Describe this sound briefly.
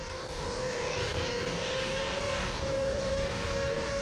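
FPV quadcopter's electric motors and propellers whining steadily, with the pitch drifting gently as the throttle changes, over a rushing noise.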